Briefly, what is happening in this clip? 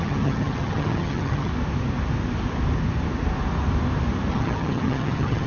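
Steady rumble of a Sydney Trains K set double-deck electric train running at speed, heard from inside the carriage.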